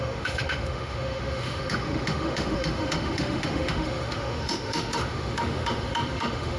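Metal-on-metal tapping and clinking: a string of sharp knocks, each with a short ring, the heaviest coming evenly at about three a second over a couple of seconds near the end, over a steady shop hum.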